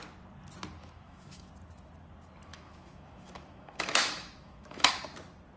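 Plastic clicks and snaps of the brushroll cover on a Shark NV601UK31 vacuum's floor head being pushed shut and latched: a couple of light clicks, then two loud snaps about a second apart near the end.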